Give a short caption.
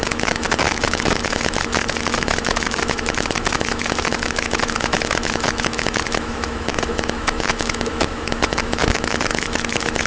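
Constant dense crackling static with a steady low hum from a webcam's microphone.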